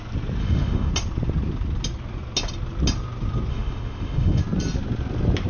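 About six sharp, irregular knocks with a slight metallic ring from work on plywood concrete formwork, over a low rumble of wind on the microphone.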